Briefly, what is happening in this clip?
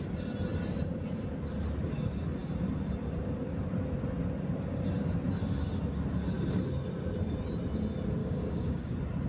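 Steady road and engine rumble heard from inside the cabin of a moving car, with a faint steady whine over it.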